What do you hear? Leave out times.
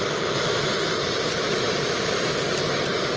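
Backpacking gas canister stove burner running under a pot.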